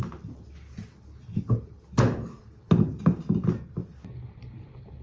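Corn cobs being pushed and packed into large glass jars: a quick series of dull knocks and thuds as cobs hit the glass and each other, the loudest about two and three seconds in.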